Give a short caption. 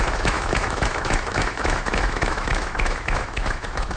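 Studio audience and seated guests applauding together, a dense, steady clapping of many hands.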